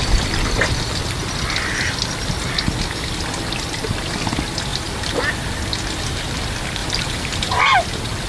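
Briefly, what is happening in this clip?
Mallards and domestic geese calling now and then over a steady faint hiss.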